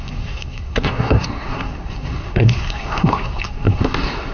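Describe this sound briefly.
Knocks and bumps against a Topwater 120 PDL fishing kayak as a landed redfish is handled and swung aboard: several short, sharp knocks.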